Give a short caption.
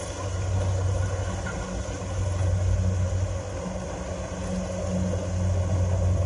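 Steady low engine rumble, slowly swelling and easing in level.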